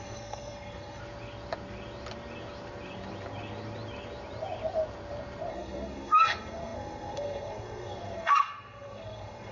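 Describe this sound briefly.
A dog barking.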